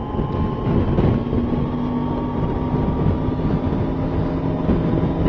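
Motorcycle engine running steadily while riding, with wind noise on the microphone. The engine note drops lower near the end.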